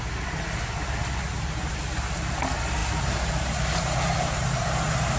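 Steady outdoor background noise with a low rumble like distant traffic, and one sharp click about two and a half seconds in.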